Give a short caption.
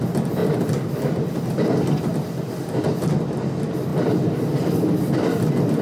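Kintetsu 1259 series electric train with Hitachi GTO-VVVF inverter running, heard from inside the car: a steady rumble with the clickety-clack of wheels over rail joints.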